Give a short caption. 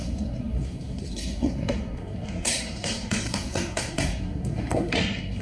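Balut eggshell being peeled by hand with faint crackling.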